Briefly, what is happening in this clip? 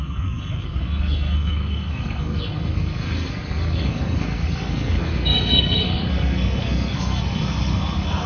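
Outdoor ambience: a steady low rumble with birds chirping.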